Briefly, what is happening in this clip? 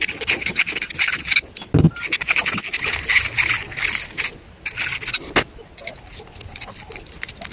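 Small needle file scraping burrs out of the drilled ports of an aluminium vacuum block in quick, short rasping strokes.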